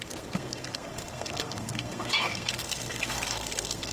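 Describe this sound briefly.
Thai omelet deep-frying in a layer of hot oil on a wide, flat iron pan, with a steady crackling sizzle.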